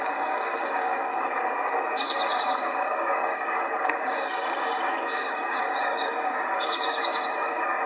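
Small birds calling over a steady background hiss, with a rapid high trill about two seconds in and again about six and a half seconds in, and scattered chirps between them.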